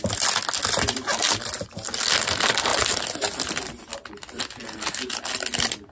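Packaging crinkling and rustling as a pack of cardstock is handled and unwrapped, in irregular crackly bursts.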